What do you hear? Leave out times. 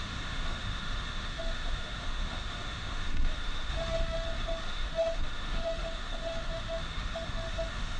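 Motorcycle cruising at a steady speed: engine running with a steady whine over heavy low wind rumble on the bike-mounted microphone.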